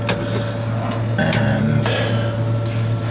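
A bench oscilloscope being switched on: a few light, scattered clicks over a steady low electrical hum and a faint steady higher tone.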